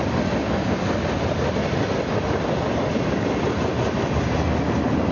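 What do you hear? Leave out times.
Freight train of boxcars, a tank car and gondolas rolling past close by: a steady rumble and clatter of steel wheels on the rails.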